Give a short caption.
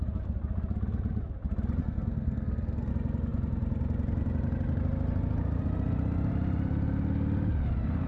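A few scattered clicks and knocks.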